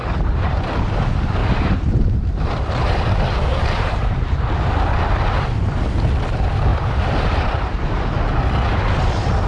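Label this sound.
wind noise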